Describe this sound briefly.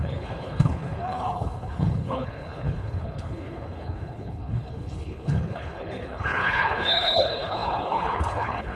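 Soccer players shouting and calling to each other in a reverberant indoor hall, with repeated thuds of the ball being kicked.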